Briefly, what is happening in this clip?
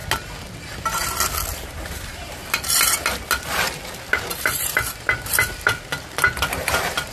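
A metal tool scraping and stirring.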